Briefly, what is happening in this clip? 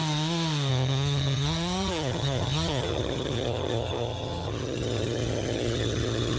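Chainsaw revving high with a wavering pitch as it cuts.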